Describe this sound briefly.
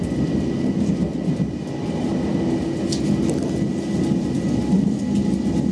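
Interior running noise of an Auckland AM class electric multiple unit train under way: a steady, loud rumble of wheels on the rails with a thin, steady high tone over it.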